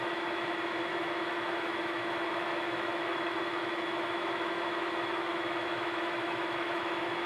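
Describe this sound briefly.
Vertical milling machine running steadily while a small drill bores into the edge of a metal disc, with a steady hiss from the mist-coolant nozzle at the bit.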